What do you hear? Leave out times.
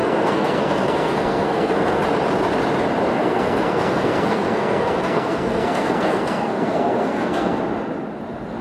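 R160 subway train accelerating out of an underground station. Its electric propulsion gives a whine that rises in steps as it pulls away, under a growing rumble and clatter of steel wheels on rail. The noise holds loud as the cars pass.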